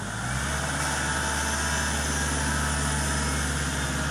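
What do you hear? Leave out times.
Kubota L4508 tractor's diesel engine idling with a pulsing beat.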